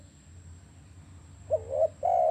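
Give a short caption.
Spotted dove cooing: a quick short coo run into a longer one.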